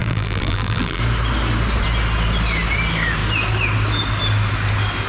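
Birds chirping, several short calls between about one and a half and four seconds in, over a steady low hum and outdoor background noise.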